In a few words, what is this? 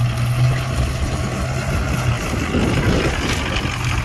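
pickup truck engine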